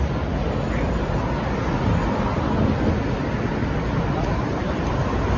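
Steady city street traffic noise: cars driving past with a low engine rumble.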